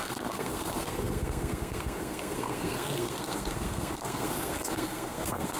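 Close-miked chewing of a mouthful of hash browns, with wet mouth smacks throughout. A few sharp clicks come near the end as the metal fork goes back to the plate.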